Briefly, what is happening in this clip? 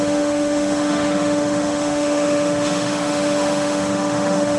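CIMTECH CNC nesting router running with its spindle working a board: a steady high whine.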